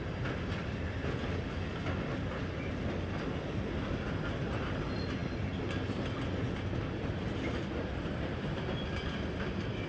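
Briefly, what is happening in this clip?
A slow freight train of open-top bogie wagons rolling past, its wheels rumbling and clattering over the rail joints.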